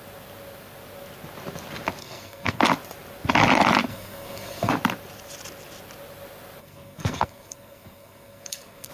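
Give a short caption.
Irregular handling noise of small fabric and plastic pieces worked close to the microphone: scattered clicks, rustles and short scrapes, with a faint steady hum underneath.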